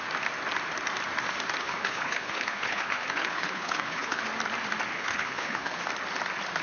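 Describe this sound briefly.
A large audience applauding: dense, steady clapping that holds evenly without a break.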